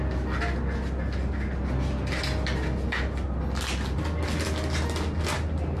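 Small clear plastic pouch being handled and opened: a few short, soft crinkles and crackles spread over several seconds.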